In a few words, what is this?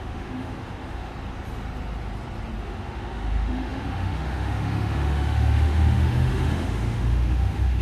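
train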